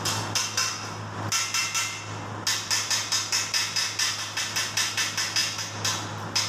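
Hammer strikes on a steel trolley-cart frame, about three half a second in steady runs with short breaks, each with a short metallic ring, over a steady low hum.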